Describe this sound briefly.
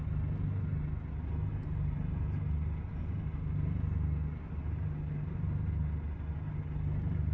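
Scania DC9 five-cylinder diesel engine of a Scania K320IB coach running with a steady low drone.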